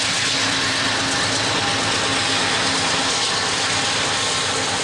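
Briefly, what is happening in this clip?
Freight train rolling past with a steady rush of wheel and car noise that cuts off suddenly.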